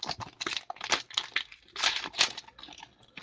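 Foil wrapper of a trading-card pack being torn open and crinkled by hand: irregular crackling rustles, loudest just at the start.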